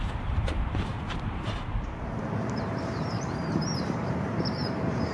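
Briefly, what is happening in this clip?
Wind rumbling on the microphone, with a series of sharp clacks as two short wooden fighting sticks are swung and struck in a martial-arts form.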